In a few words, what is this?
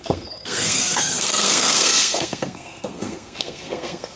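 power drill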